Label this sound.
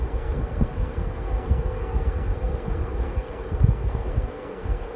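handling noise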